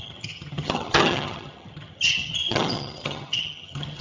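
Squash rally: sharp cracks of the ball off rackets and court walls, roughly every half second, echoing in the hall. Short squeaks of players' shoes on the court floor come in between.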